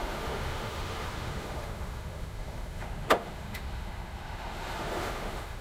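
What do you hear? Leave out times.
Ocean surf washing ashore in slow swells, with a low wind rumble on the microphone.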